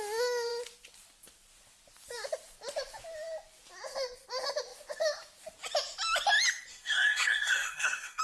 Speech > Solo speech
my baby daughter crying at 11 months. Recorded with Tascam H5
crying, newborn